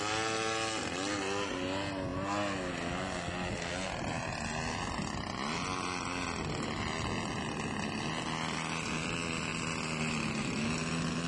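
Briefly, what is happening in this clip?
DLE 55 single-cylinder two-stroke gas engine of a large radio-control aerobatic biplane in flight, turning a Vess 23A propeller through its stock muffler.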